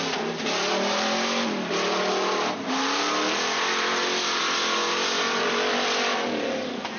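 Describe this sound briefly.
Off-road race buggy engines revving hard, the pitch climbing and dropping over and over with throttle and gear changes as the buggies drive through mud.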